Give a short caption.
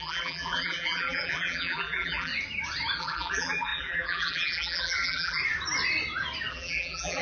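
White-rumped shama (murai batu) singing: a dense, continuous stream of rapid, overlapping chirps and whistles.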